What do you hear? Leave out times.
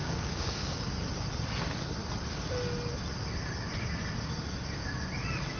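Insects droning steadily at a single high pitch.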